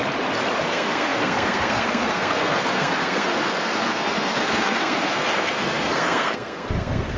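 Shallow creek riffle rushing and splashing over rocks close to the microphone. The rushing drops off abruptly about six and a half seconds in, and a brief low thump follows.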